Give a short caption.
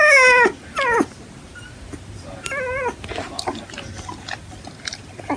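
Cocker spaniel whining.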